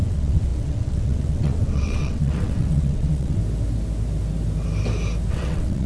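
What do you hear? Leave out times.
Sleeping American Staffordshire Terrier/pit bull snoring and breathing.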